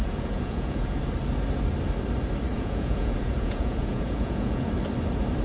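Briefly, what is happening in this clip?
Steady low rumble of a car being driven at cruising speed, heard from inside the cabin: engine and tyre noise on the road.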